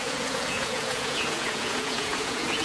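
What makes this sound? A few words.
rain and birds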